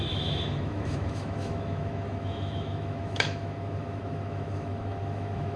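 Steady low hum with faint clicks of small objects being handled on a workbench, and one sharper click about three seconds in. A thin high tone sounds briefly near the start and again near the middle.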